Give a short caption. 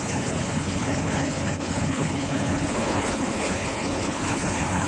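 Heavy machinery running steadily, a loud, even drone with hiss.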